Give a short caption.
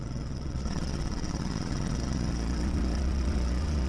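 Engine of an engine-driven welding machine running steadily.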